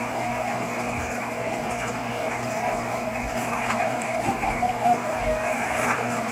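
Aquarium filter and aeration running: water bubbling and trickling steadily over a low electrical hum, with a couple of faint knocks about four and a half seconds in.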